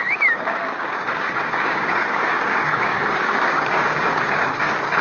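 Audience applauding steadily, with a high wavering tone over the first half-second.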